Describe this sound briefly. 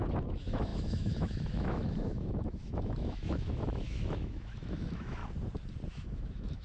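Wind buffeting the microphone: a loud, steady low rumble with irregular gusty bursts.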